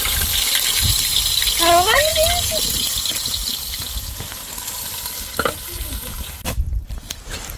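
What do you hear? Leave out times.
Food sizzling in a pan of hot oil over a wood fire.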